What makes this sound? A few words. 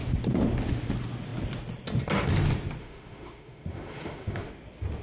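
door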